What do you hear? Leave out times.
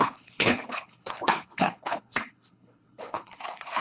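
A box of Upper Deck hockey card packs being opened by hand: cardboard tearing and flexing, and foil-wrapped packs crinkling and clicking as they are pulled out and stacked. Irregular bursts come and go, with a few longer rustling stretches.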